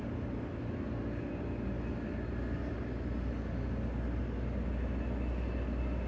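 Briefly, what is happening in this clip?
Running noise of a Transperth Bombardier B-series electric multiple unit heard inside the carriage.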